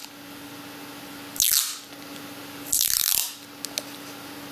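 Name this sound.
tape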